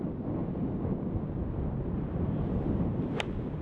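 Wind rushing over the microphone, then a single sharp click about three and a half seconds in as a wedge strikes a golf ball off an artificial tee mat.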